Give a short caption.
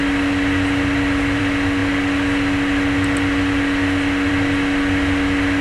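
Steady electrical hum and hiss of a recording made in front of a computer, with a constant low tone throughout.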